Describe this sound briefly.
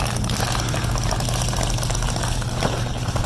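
Vinyl Funko Pop figures toppling one into the next in a long domino chain.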